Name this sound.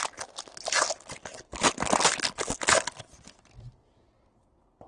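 card pack wrapper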